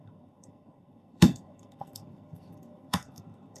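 Computer keyboard keys being typed: two sharp key clicks about a second and a half apart, with a few faint taps between them.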